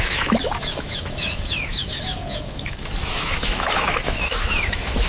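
Small birds chirping: a quick run of short, falling high notes, strongest in the first half, over a steady high-pitched hiss.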